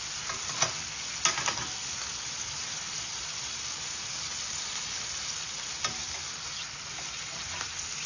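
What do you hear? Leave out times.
Bone-in steak sizzling steadily in butter in a stainless steel frying pan.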